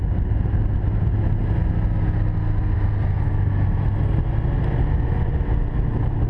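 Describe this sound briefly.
Ski-Doo Expedition snowmobile's 1200 4-TEC three-cylinder four-stroke engine running steadily at cruising speed along a trail, its pitch rising and falling gently.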